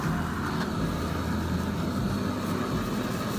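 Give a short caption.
Steady roar of a hand-held gas torch flame browning grated cheese, over the low engine hum of passing road traffic.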